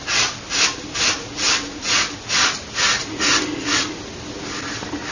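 Rockwell 6C safety razor scraping through stubble on a lathered scalp in short, quick strokes, about two a second, then stopping for a second or so near the end.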